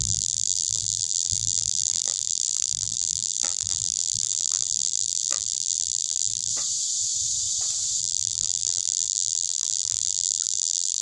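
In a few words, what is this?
insects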